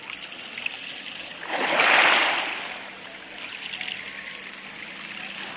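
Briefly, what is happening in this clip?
Small sea waves washing up over a shingle beach of rounded pebbles and drawing back through the stones.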